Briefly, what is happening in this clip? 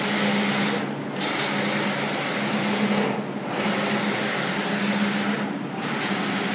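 Spray guns of an automatic door-painting machine hissing as they spray.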